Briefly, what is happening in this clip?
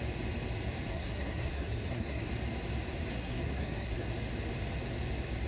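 Steady drone of jet aircraft engines in flight: a constant low rumble with an even hiss above it, unchanging throughout.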